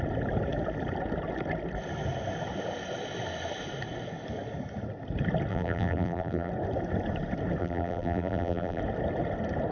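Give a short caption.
Underwater sound of a scuba diver breathing through a regulator, heard through the camera housing.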